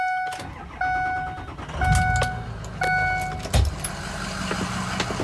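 Cab warning chime dinging about once a second while the 2005 Ford F-250's 6.0-litre Power Stroke turbodiesel V8 cranks and fires on a cold start, about two seconds in. A sharp thump comes just before four seconds, then the engine settles into a steady idle.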